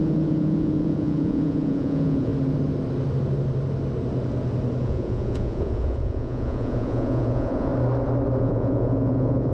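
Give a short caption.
LET L-410 turboprop engines and propellers droning steadily from the cockpit on final approach.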